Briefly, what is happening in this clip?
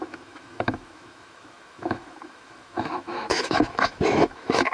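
Footsteps crunching and scuffing on gravel and dry grass, with rustling, in two bouts of irregular scrapes and clicks.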